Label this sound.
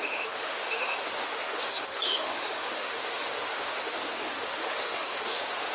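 birds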